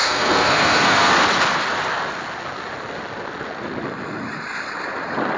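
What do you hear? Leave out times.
Model rocket motor igniting and lifting off, heard from a camera riding on the rocket: a sudden loud rush of exhaust and wind noise that starts abruptly and carries on as it climbs.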